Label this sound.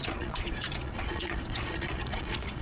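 pouring slip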